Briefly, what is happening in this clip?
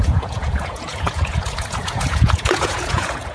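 Shallow river water trickling over stones.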